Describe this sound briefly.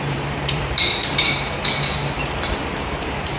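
Metal spoons clinking and scraping on ceramic plates and bowls as several people eat, in a scatter of irregular sharp clinks, some ringing briefly.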